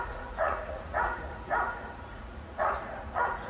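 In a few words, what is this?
dog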